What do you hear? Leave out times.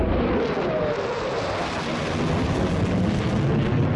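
Loud jet noise from an F-15 fighter's twin turbofan engines as it flies a display pass overhead.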